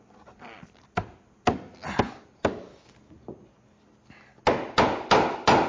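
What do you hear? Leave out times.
Hammer striking wood on the boat's frame: a few separate blows.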